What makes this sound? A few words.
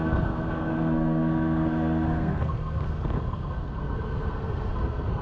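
motorcycle engine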